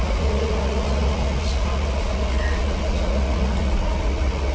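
Interior noise of a Class 323 electric multiple unit running along the line: a steady low rumble of the wheels and running gear, with faint humming tones over it.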